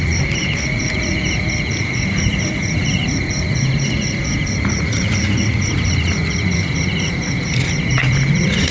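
Night chorus of crickets and other insects: steady high trills and a fast even pulsing of about five beats a second. Two short sharp clicks come near the end.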